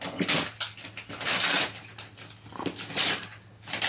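Several short rustles and knocks of wrapping paper and cardboard gift boxes being handled, coming a second or so apart.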